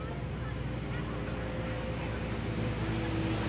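A pack of dirt-track stock cars on a pace lap, their engines running together at low, steady revs and growing a little louder as the field approaches.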